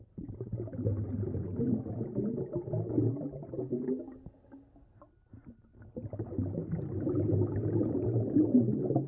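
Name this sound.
water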